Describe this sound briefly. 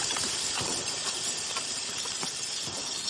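Outdoor camcorder sound: a steady hiss with soft, irregular footstep thumps on a grassy slope.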